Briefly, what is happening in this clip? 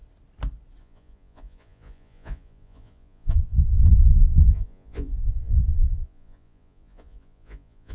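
Hands sorting a stack of baseball trading cards: scattered sharp clicks as cards are flicked and slid past each other.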